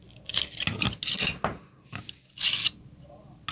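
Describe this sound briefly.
Metal clicks and scrapes of a 9mm pistol being stripped by hand, its slide and internal parts worked off the frame.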